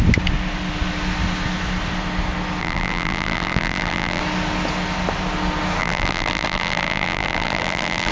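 Truck engine idling, a steady hum heard from inside the cab. A quick run of high chirps comes right at the start.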